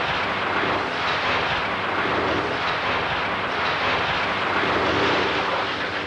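Loud, continuous roar of a Class 46 diesel locomotive at speed crashing into a steel nuclear fuel flask laid across the track. The roar eases a little near the end.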